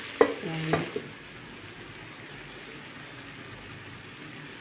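Green beans and tofu sizzling steadily in a metal wok; a metal lid is set on with a sharp clank about half a second in, and the sizzling goes quieter once the lid is on.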